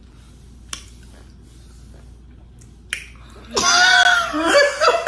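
Two sharp finger snaps about two seconds apart, then near the end a loud high voice sound without words that slides up and down in pitch, like a playful sung or hummed tune, cut off sharply.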